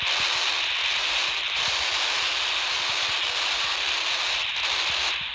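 Handheld UHF radio's speaker giving a loud, steady hiss of FM static with no voice coming through, breaking briefly near the end.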